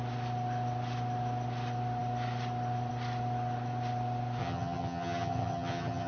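Repeated short puffs of breath blown through a drinking straw onto wet acrylic paint, about one every three-quarters of a second, over a steady low electrical hum.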